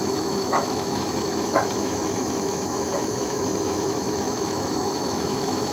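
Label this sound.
gas torch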